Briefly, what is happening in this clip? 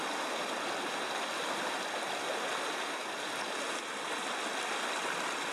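Shallow mountain creek rushing over rocks in a steady, even wash of running water.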